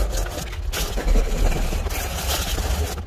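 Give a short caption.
220-grit sandpaper rubbed by hand over the painted metal 5.0 engine badge plate of a 1990 Mustang: a continuous scratchy rasp that swells and eases with each stroke.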